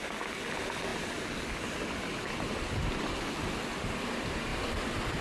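Wind rushing over an action camera's microphone while mountain biking, with a few short knocks from the bike just at the start.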